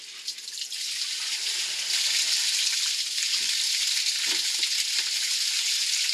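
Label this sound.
gushing water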